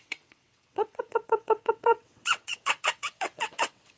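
Scottish terrier puppies, about three and a half weeks old, squeaking. A quick run of about eight short, lower-pitched squeaks comes a second in, then a run of higher, sharper squeals.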